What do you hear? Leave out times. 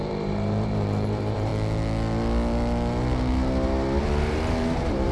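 KTM 1190 Adventure's V-twin, fitted with Arrow exhaust headers, running hard under power on track.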